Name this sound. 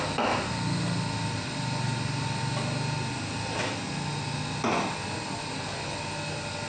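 knocking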